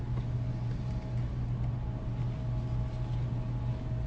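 Steady low hum of background room noise, with faint steady tones above it.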